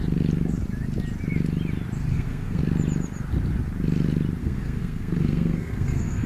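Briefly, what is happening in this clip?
Domestic cat purring.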